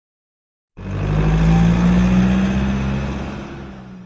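An engine-like rumble with a steady low hum, starting abruptly about a second in and slowly fading away near the end.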